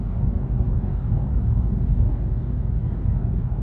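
Road and engine noise inside the cabin of a moving BMW car: a steady low rumble.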